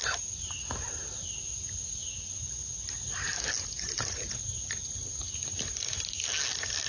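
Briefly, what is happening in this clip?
Steady high insect buzz with a few faint chirps.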